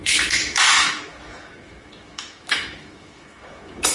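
Aluminium beer can being cracked open: a couple of clicks from the ring-pull tab, then a sharp crack with a short hiss of escaping carbonation that fades within about half a second. Two faint ticks follow later.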